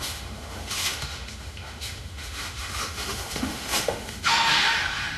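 Young wild boars feeding on leaves, with small rustling and chewing clicks. About four and a half seconds in, one of them gives a loud harsh squeal lasting about a second.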